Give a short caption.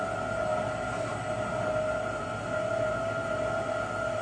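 Walter Helitronic Power CNC tool grinder running under power: a steady whine over a low hum that does not change.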